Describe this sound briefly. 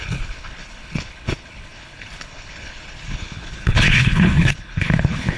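Sailing yacht under way through waves: water rushing along the hull.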